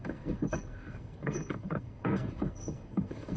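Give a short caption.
Hands handling plastic trim and dashcam cable around the rear-view mirror mount: scattered clicks, knocks and rustles as the cable is pushed in behind the trim.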